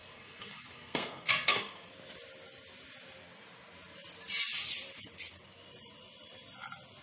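Handfuls of oiled vermicelli (seffa) being lifted from a bowl and dropped into an aluminium couscoussier steamer basket, rustling and clattering lightly against the metal. There are two louder bursts, about half a second in and again about four and a half seconds in.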